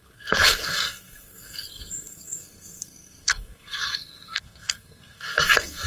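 Spinning rod cast and Shimano spinning reel retrieve: a swish about half a second in, then the reel winding with a faint hum and a few sharp clicks, and another rustle with a low thump near the end.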